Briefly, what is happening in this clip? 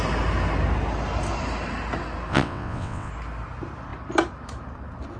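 Honda Helix scooter's 250 cc single-cylinder engine being started: two sharp clicks.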